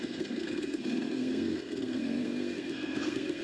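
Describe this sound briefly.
KTM XC-W two-stroke dirt bike engine running on the throttle, its pitch rising and falling again and again as the rider rolls on and off.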